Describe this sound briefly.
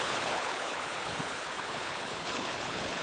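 Small surf waves washing onto a sandy beach, with wind rumbling on the microphone.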